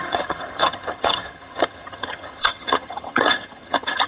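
A person eating: quiet chewing and crunching of food, with a few scattered sharp clicks of chopsticks against a rice bowl and a clay pot.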